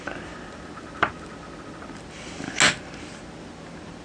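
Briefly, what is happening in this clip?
Sparse light clicks and taps from a suction cup and a thin metal pry tool handled against a phone's glass back cover.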